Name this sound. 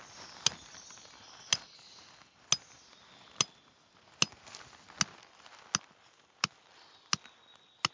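strikes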